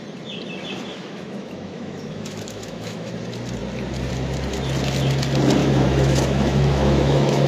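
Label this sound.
street traffic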